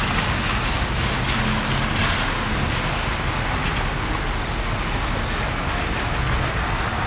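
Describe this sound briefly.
Steady wash of rain and wet-street traffic noise, with a vehicle engine humming louder a few times.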